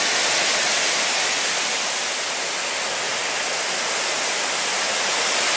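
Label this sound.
wind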